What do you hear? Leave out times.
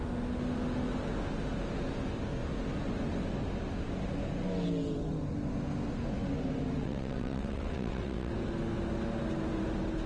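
In-cabin sound of a BMW E30 race car's naturally aspirated M30 straight-six engine driven hard on track, under heavy wind and road noise.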